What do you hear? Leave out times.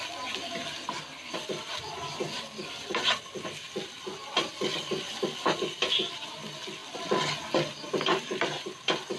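Wooden spatula stirring and scraping a thick onion-tomato masala around a nonstick wok.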